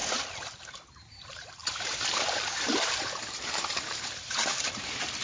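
Shallow muddy water splashing and sloshing as live fish are handled and lifted out by hand, with a few sharper splashes.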